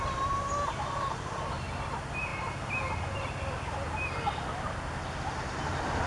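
Outdoor ambience: a few short, high bird chirps scattered over a low steady hum.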